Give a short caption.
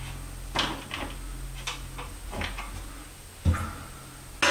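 Clicks and knocks of hand tools and bolts being tightened through the wooden face board of attic stairs.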